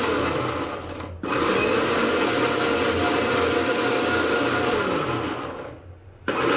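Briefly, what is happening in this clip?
Bajaj Ninja 500 W mixer grinder motor running in pulse mode, blending mango and milk into a shake in its steel jar.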